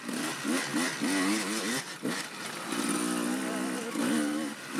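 Dirt bike engine on a trail ride, its pitch rising and falling with the throttle and easing off briefly twice, over a steady hiss of wind noise.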